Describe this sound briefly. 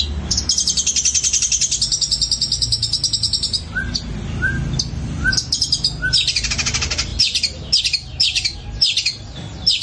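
Caged long-tailed shrike singing loudly and almost without pause: a fast, chattering run of high notes packed with mimicry of the squabbling chatter of fighting tree sparrows.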